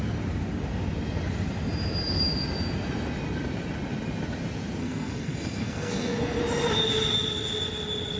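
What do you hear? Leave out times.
Double-stack container well cars of a freight train rolling past on a curve: a steady rumble of steel wheels on rail.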